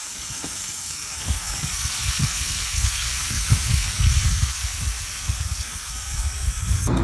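Outdoor ambience: a steady soft hiss with irregular low rumbles of wind on the microphone.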